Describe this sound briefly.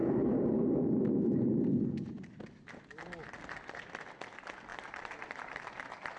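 Tunnel breakthrough blast heard from inside the tunnel.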